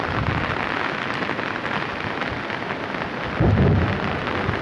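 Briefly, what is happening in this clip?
Steady rain falling, a constant dense hiss.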